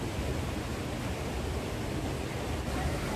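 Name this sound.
rushing noise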